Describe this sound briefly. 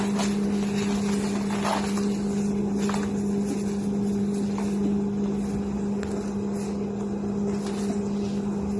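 A steady low hum throughout.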